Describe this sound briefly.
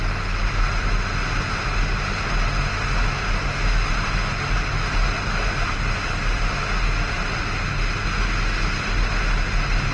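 Motorcycle engine running at a steady cruising speed, under a heavy rush of wind and road noise on the microphone.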